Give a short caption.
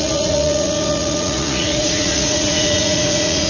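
CNC router spindle running at a steady high speed with a constant whine while the bit cuts through a wooden sheet panel.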